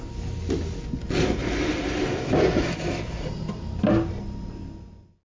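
Handling noise from a wooden-cased stereo receiver being moved about: a low rubbing with two sharp knocks, about two and three and a half seconds in, then the sound cuts off.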